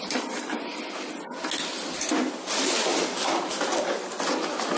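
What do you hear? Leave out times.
Unpacking noises: rustling and light knocks as items are lifted out of a cardboard box with a molded pulp tray.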